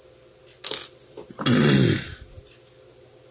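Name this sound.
lock cylinder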